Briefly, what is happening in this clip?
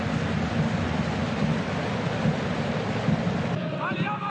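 Stadium crowd noise from a football match broadcast.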